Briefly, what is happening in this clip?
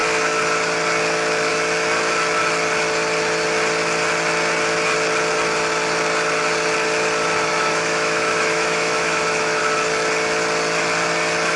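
RC helicopter's motor and rotor heard from a camera mounted on the helicopter in flight: a steady, constant-pitch whine with rushing air hiss.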